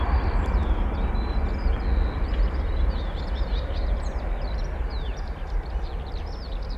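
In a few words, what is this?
airplane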